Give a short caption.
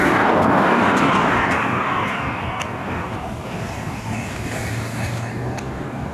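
A vehicle driving past.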